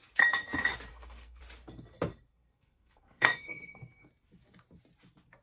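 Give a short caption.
Metal clinks and knocks as aluminium nitrous oxide cream charger flasks are handled against the vise.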